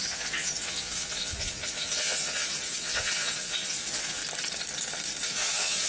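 Shallots frying in oil in a stainless steel pot, a steady light sizzle of fine crackles and pops as the onions are sautéed for sambar.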